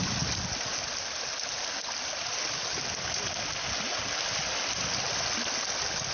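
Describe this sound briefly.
Dry grass burning in a controlled field burn: a steady crackling hiss of the flames.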